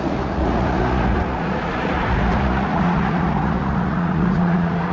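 Road traffic on a highway bridge: a steady rumble with a low droning hum that grows stronger from about one and a half seconds in.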